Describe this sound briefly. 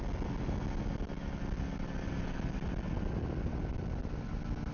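GyroBee gyroplane engine running under power during a takeoff roll into a strong headwind, with wind noise underneath.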